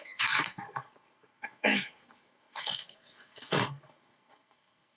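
A handful of short rustles and crinkles of plastic snack wrapping being handled, bunched in the first four seconds.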